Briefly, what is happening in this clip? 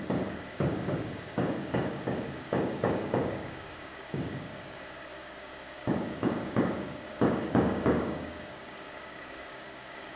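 Butt end of a wooden hammer handle tapping a 2x2 ft floor tile to bed it into the mortar and level it.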